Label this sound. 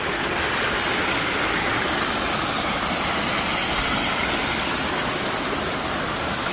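waterfall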